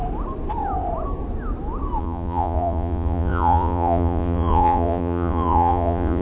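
An animal's repeated calls: short falling whistled notes, quick and overlapping at first, then from about halfway through a regular call about once a second, each a level note that drops to a lower one, over a steady low background noise.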